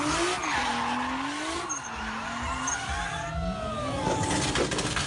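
Nissan Skyline GT-R R34's RB26 twin-turbo straight-six revving up and down repeatedly while the car spins donuts, with its tyres screeching against the pavement.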